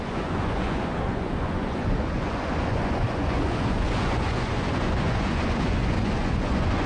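Ocean surf washing and breaking against a rock ledge, a steady rush of white water, with wind on the microphone.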